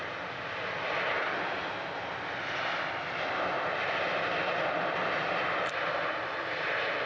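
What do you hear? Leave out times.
Airbus A350-900's Rolls-Royce Trent XWB jet engines at take-off thrust during the take-off roll.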